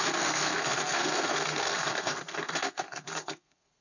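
A small machine running steadily with a fast rattle, then cutting off abruptly about three and a half seconds in.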